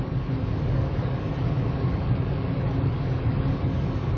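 Steady in-cabin noise of a Kia Morning at expressway speed: a low engine drone mixed with road and wind rumble, even throughout.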